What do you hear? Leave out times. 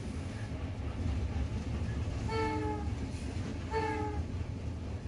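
EMD GL18B locomotive heard from its cab: the EMD 8-645 two-stroke diesel and the rails give a steady rumble throughout.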